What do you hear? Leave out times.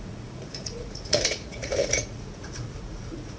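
Hands handling small parts on a desk: a plastic wall switch, a screwdriver and a glass jar of components. Scattered clicks, taps and rattles.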